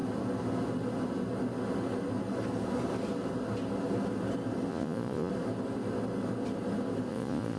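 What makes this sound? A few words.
hammer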